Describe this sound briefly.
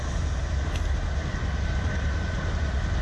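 Diesel locomotives running, a steady low engine rumble throughout.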